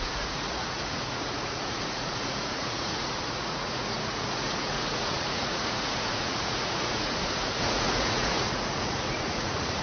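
Steady soft outdoor ambient noise, an even hiss with no distinct events, a little louder for about a second some seven and a half seconds in.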